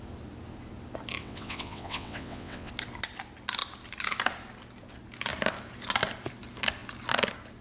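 A Siberian husky crunching and chewing a dehydrated beef liver treat. The crunches start about one and a half seconds in and come in irregular bunches.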